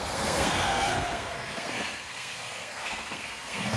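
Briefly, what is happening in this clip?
Express train passing at speed.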